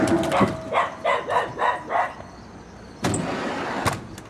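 A dog yapping, about five short barks in quick succession, then about a second of steady rushing noise set off by two sharp knocks.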